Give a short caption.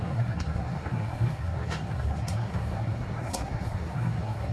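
Coconut milk with squash bubbling at a simmer in a steel pot.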